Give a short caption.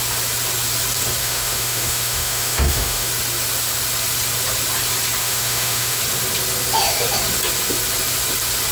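Minced garlic sizzling steadily in hot cooking oil in a pan as it sautés toward golden brown.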